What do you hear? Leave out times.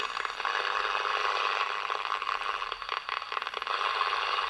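Captain Six Transistor pocket radio (model YT-161) being tuned between stations: hiss and crackle from its small speaker, thin with no bass.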